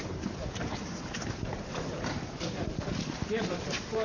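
Hurried footsteps of several people on pavement, an irregular run of sharp knocks, with indistinct voices underneath.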